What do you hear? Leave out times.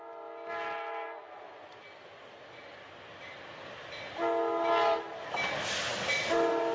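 Multi-chime diesel locomotive horn sounding three blasts.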